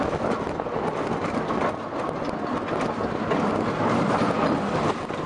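Roller coaster train rattling along its track: a steady clatter with many irregular clicks and clacks, growing louder near the end.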